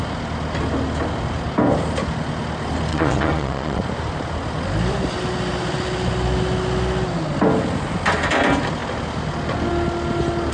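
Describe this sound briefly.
Caterpillar 289D compact track loader running steadily on its diesel engine, with about eight sharp metal clanks from the bucket and loader arms as the bucket is worked and set down.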